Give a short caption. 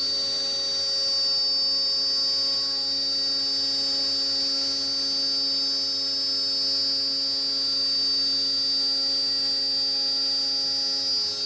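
AXYZ CNC router spindle milling sheet aluminium: a loud, steady machine whine made of several held tones.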